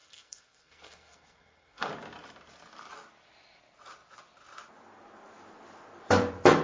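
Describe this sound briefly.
Knife scraping electrolysis sludge off a rusty axe head in short, quick strokes.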